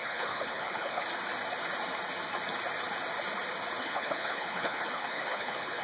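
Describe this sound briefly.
Small garden pondless waterfall: water splashing steadily down several stacked rock ledges and running over stones below.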